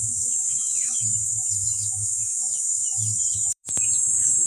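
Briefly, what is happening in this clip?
Rural yard ambience.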